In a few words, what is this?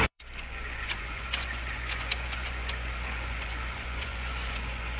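machinery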